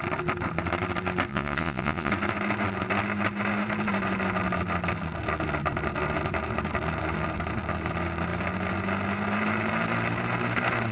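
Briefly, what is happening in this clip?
Honda ATV engine running as the quad is ridden, its pitch rising and falling as it speeds up and slows, with wind rushing over the microphone.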